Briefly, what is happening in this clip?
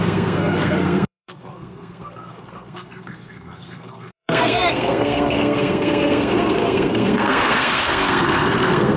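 Car engines idling and rolling by, with voices in the background, across several short cuts.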